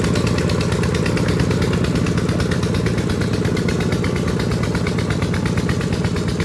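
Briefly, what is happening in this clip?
Two-wheel walking tractor's single-cylinder diesel engine running steadily under load as it pulls cage wheels and a plow through a muddy paddy, with a fast, even beat.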